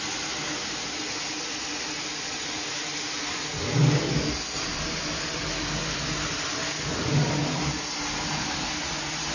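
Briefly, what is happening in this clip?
Carpet extraction wand running: a steady rushing of vacuum suction and spray as it is worked across the carpet.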